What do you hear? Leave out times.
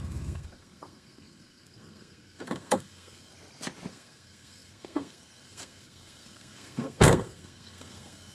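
Several police sirens wailing and yelping over the low rumble of a car driving, heard from inside the car.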